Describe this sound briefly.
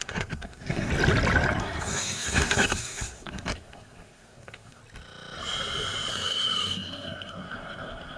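Scuba diver breathing through a regulator underwater.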